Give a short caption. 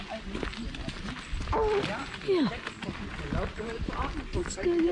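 Indistinct voices of people with short vocal exclamations, over footsteps on a cobblestone path.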